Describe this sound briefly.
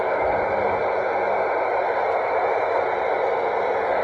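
Steady FM radio static: the amateur radio receiver hissing on the SO-50 satellite downlink with no voice coming through, heard from a phone about 40 feet away.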